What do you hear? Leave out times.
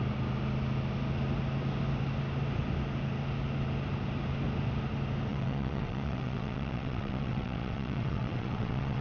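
Yamaha MT-10's crossplane inline-four engine running at fairly steady revs while riding, heard from an onboard camera over a steady rush of wind and road noise.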